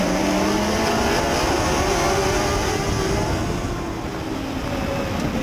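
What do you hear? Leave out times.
Mod Lite dirt-track race car's engine at racing speed, heard from inside the cockpit.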